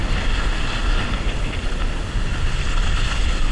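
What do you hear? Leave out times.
Wind buffeting the microphone of a camera carried by a skier moving downhill, with the hiss and scrape of skis sliding over soft, choppy snow. The low rumble swells and eases unevenly.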